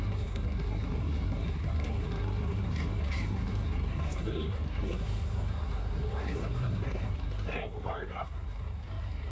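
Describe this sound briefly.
A truck engine idling with a steady low hum.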